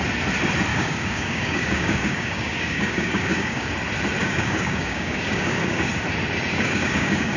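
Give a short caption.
Freight train of covered hopper wagons rolling past close by: steady heavy rumble and clatter of steel wheels on the rails.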